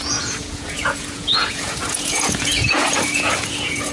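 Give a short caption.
Two dogs play-wrestling on grass, with irregular scuffling and rustling from paws and bodies and a few brief high whines from the dogs.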